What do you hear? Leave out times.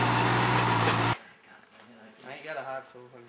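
Engine of a Case skid-steer loader running steadily under load while it lifts pallets of bee boxes.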